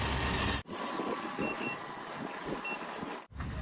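Garbage truck's engine running close by, cut off abruptly under a second in. Quieter outdoor noise follows, with three short faint high beeps.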